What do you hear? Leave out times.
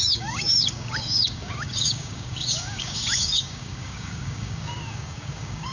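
Baby long-tailed macaque crying in distress.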